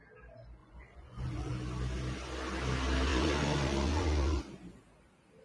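A motor vehicle's engine running loudly with a steady low hum for about three seconds, then cutting off suddenly.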